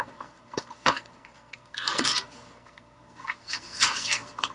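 A cardboard Funko Pop box and its plastic packaging being opened and handled: scattered taps, scrapes and rustles, with a longer rustle about one and a half seconds in.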